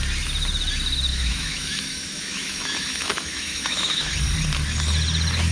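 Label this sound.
insect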